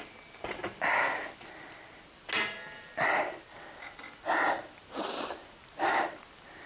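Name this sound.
breathing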